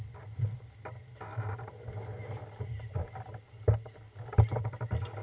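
A steady low rumble with several sharp knocks, the loudest about three and a half seconds in and again shortly after, from an alpine slide sled and its mounted GoPro being handled as the rider works the control stick.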